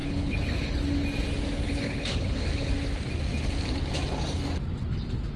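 Outdoor background: a steady low rumble with a faint steady hum over it, the hum and the higher sounds dropping away about four and a half seconds in.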